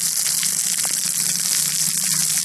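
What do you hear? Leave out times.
Splash-pad water jets spraying up from ground nozzles and spattering on wet concrete.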